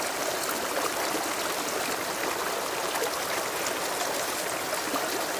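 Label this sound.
running water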